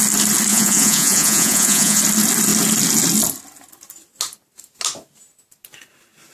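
Bathroom sink tap running a steady stream into the basin, shut off about three and a half seconds in. It leaves a thin trickle and a few faint clicks.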